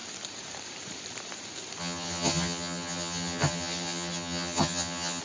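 Three sharp clicks, a little over a second apart, over a faint steady background hiss.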